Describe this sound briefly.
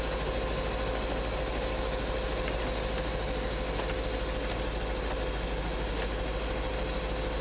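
Scania 143M truck's V8 diesel engine running steadily.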